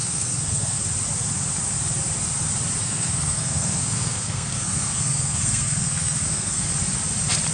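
Steady low rumble of outdoor background noise, with a thin, steady high hiss above it and a few faint clicks near the end.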